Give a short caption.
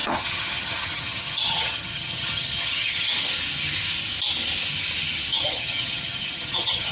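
Glass noodles and vegetables sizzling in a large wok.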